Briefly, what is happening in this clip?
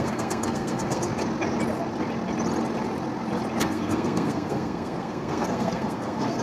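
Steady motor hum over a constant background rumble.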